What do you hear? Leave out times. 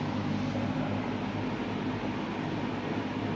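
Berns Air King MR20F box fan running steadily on its high speed setting: an even rush of air over a low hum from the motor and blades.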